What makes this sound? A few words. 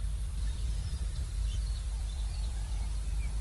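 birds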